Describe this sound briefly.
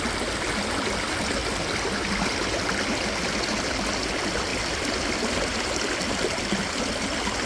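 Shallow stream water flowing and splashing over rocks and stones, a steady, unbroken babble.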